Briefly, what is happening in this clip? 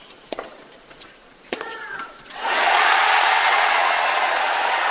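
Tennis rally.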